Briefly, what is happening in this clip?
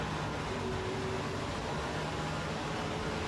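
A hypercar accelerating flat out from a standstill towards 400 km/h.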